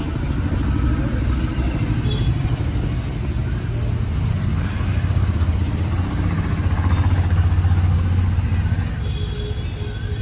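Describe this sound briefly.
Electric pet hair clipper running with a steady low buzz as it shaves the fur around a dog's ear.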